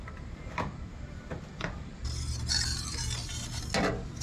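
Stainless hose clamps and a silicone coupler being fitted by hand onto polished aluminium intercooler piping: a few sharp metallic clicks and taps, with a stretch of rubbing, rustling handling noise in the middle.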